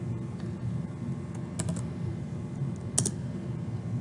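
Two faint keystrokes on a computer keyboard, about a second and a half apart, the second louder, over near silence.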